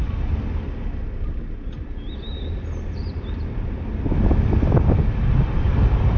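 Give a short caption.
Car driving, with wind buffeting the microphone over low road and tyre rumble.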